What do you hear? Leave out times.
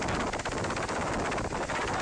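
Mi-17-type military transport helicopter running on the ground with its main rotor turning, a loud, steady turbine and rotor din with rotor wash buffeting the microphone.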